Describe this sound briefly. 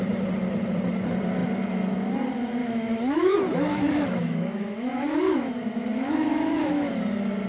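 Racing drone's electric motors and propellers buzzing, the pitch repeatedly rising and falling with the throttle.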